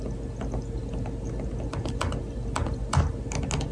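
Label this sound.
laptop keyboard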